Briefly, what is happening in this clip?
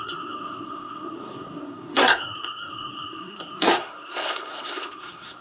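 A hammer striking a flathead screwdriver to stake the front pump bushing of a 47RE/48RE transmission pump.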